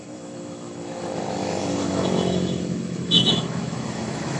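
A motor vehicle drives past: its engine grows louder over about two seconds, its pitch sliding down as it goes by, then begins to fade. A brief, sharp high chirp about three and a half seconds in is the loudest moment.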